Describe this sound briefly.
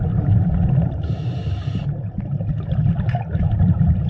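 A scuba diver's breathing heard underwater.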